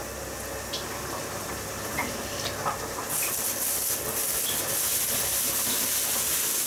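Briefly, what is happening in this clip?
Thin plastic bag crinkling and rustling as it is handled around freshly rolled meatballs.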